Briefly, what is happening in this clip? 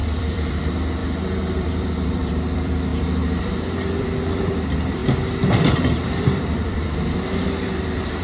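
Caterpillar 320C excavator's diesel engine running steadily as it digs and loads. Its tones step up and down in pitch as the machine works.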